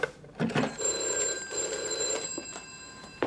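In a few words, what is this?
telephone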